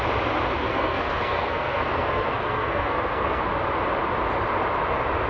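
Boeing 777-300 jet airliner rolling out on the runway just after touchdown: a steady, loud jet roar that holds even throughout.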